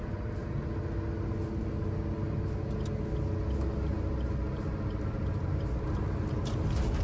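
Steady cabin drone inside a Maruti Suzuki car cruising at highway speed: a deep tyre and road rumble with an even engine hum. A brief rushing hiss comes about six and a half seconds in.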